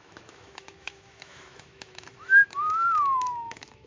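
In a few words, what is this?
whistle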